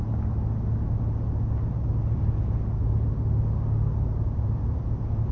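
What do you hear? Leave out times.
A steady low rumble with a constant low hum underneath, unchanged throughout.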